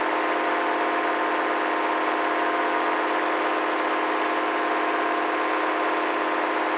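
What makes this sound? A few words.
paramotor engine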